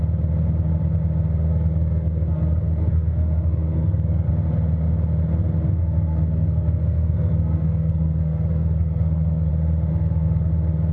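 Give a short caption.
A Cessna 182R's six-cylinder piston engine and propeller drone steadily in the climb after takeoff, heard inside the cockpit. There is a constant low hum with no change in pitch.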